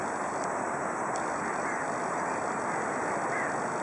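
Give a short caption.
Steady distant outdoor rumble of traffic and port activity.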